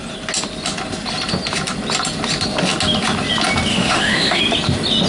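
Cable plugs clicking and rattling as they are handled and pushed into the rear sockets of a Yaesu FT-857D radio, with scattered sharp clicks over a steady rustle of the cables.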